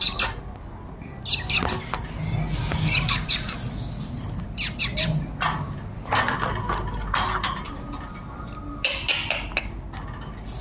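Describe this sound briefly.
Caged rose-ringed parakeets giving short, high squawks and chirps in scattered bursts.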